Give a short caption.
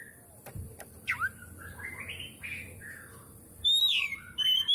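Oriental magpie-robin singing: varied whistled phrases and glides.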